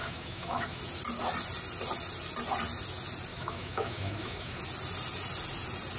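Broccoli sizzling in hot oil in a nonstick pot as a slotted spatula stirs it. Short, irregular scrapes and taps of the spatula against the pot sound over a steady sizzle, mostly in the first four seconds.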